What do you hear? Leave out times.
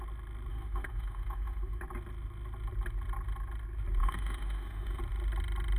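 Steady low rumble of a sport-fishing boat at sea: its engine running, with wind and water noise over it.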